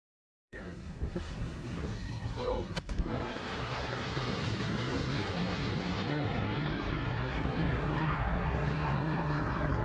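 A single sharp crack, the sonic boom of an F/A-18 jet passing supersonic, followed by the jet's engine noise building up and holding loud and steady. A few voices call out just before the crack.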